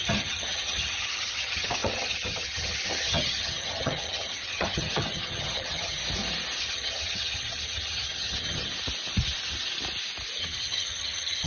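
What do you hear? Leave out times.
Sliced onions sizzling in hot oil in a nonstick frying pan, with a steady hiss, while a spatula stirs and scrapes them, clicking and now and then knocking sharply against the pan.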